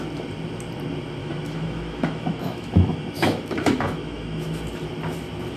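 Eating by hand from a ceramic plate: a few short clicks and taps, most of them about one and a half to three and a half seconds in, over a steady low hum.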